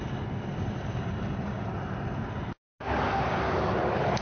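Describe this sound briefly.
Steady rumble of tyre and road noise inside a car cabin at highway speed.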